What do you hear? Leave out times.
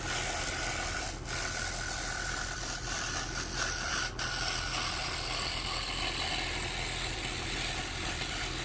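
Scroll saw with a reverse-tooth blade cutting a fretwork pattern in wood: a steady, rapid rasping of the blade through the wood over the motor's hum. It dips briefly a few times as the cut is steered.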